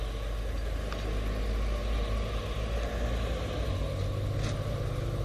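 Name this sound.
road traffic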